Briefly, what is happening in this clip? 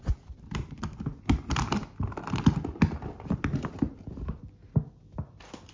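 Plastic food bags crinkling and the cooler bag's fabric rustling as it is packed and closed, with scattered knocks.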